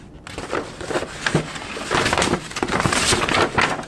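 Printed paper sheets rustling and crinkling as they are unfolded and leafed through by hand. The crinkles are irregular, begin about half a second in and grow louder after about two seconds.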